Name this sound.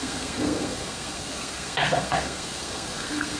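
room tone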